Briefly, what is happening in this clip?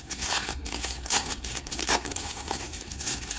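Clear plastic wrapper of a trading-card pack being torn open and crinkled by hand.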